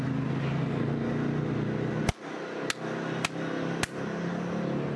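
Steady outdoor noise with a low mechanical hum, broken by four sharp clicks in the second half; after the first click the deepest part of the hum falls away.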